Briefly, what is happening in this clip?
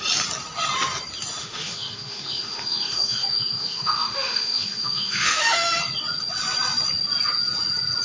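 Chickens clucking in the background.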